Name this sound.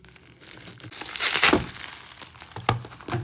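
plastic packaging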